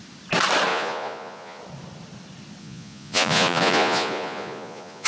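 Two shots from a Mosin-Nagant M44 carbine in 7.62×54R, about three seconds apart, each followed by a long echo. The second shot is the louder. A few short sharp clicks come near the end.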